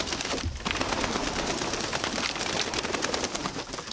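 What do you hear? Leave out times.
Chickens leaving their coop.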